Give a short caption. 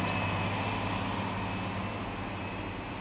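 Two tractors' six-cylinder diesel engines working under ploughing load with a steady low drone.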